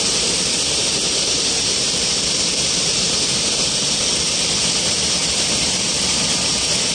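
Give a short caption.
Small flour mill (atta chakki) machinery running: electric motor, belt drive and grinding mill giving a loud, steady high-pitched hiss that does not change.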